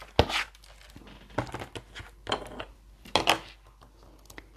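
Plastic crinkling and clicking as a clear plastic stamp case and its stamp sheet are handled and a red rubber stamp is taken out and set on an acrylic stamping block. There is a sharp click about half a second in, then several short rustles.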